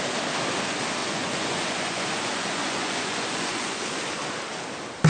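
Steady rush of ocean surf that fades in at the start. Near the end the band comes in abruptly with drums, bass and guitar.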